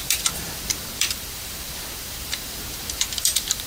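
Computer keyboard keys clicking faintly as a few characters are typed: three quick keystrokes at the start, a single one about a second in, and a quick run of about four near the end.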